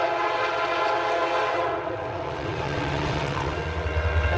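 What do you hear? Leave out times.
Diesel freight locomotive air horns sounding a series of long chime-horn blasts, with a low engine rumble underneath and abrupt edits between the blasts.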